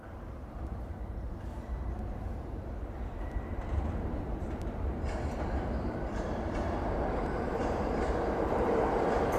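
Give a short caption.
New York subway R160B train with Siemens propulsion arriving at the station.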